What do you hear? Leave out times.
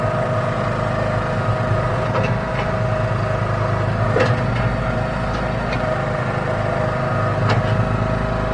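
Small engine of a Kellfri mini backhoe running steadily, driving the hydraulics as the arm digs.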